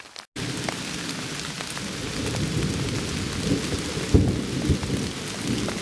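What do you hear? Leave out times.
Rain falling on forest foliage with scattered drips.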